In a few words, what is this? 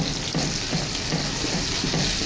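frying food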